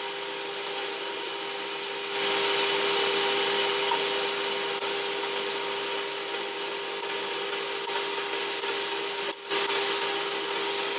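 Egg mixture sizzling faintly in a nonstick frying pan while a silicone spatula stirs and scrapes it. The sizzle comes up about one and a half seconds in, with scattered light clicks of the spatula against the pan and one louder tap near the end, over a steady low hum.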